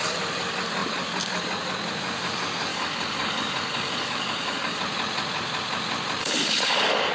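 A single rifle shot from a scoped deer rifle about six seconds in, sharp and loud, trailing off in echo for about a second, over a steady low background hum.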